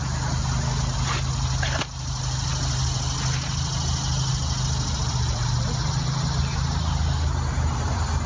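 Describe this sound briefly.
Steady low hum of a running machine, with a few faint clicks.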